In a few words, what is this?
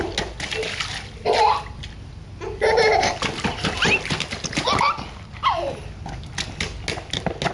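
puddle splashing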